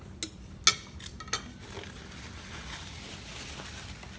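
Metal fork clinking against a dinner plate four times in the first second and a half, the second clink the loudest.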